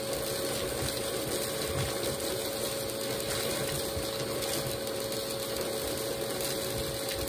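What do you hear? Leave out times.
Vacmaster vacuum cleaner running steadily with its wand buried in a tub of beads, sequins and buttons, the small hard pieces crackling and rattling as they are sucked up through the tube, over a steady motor whine.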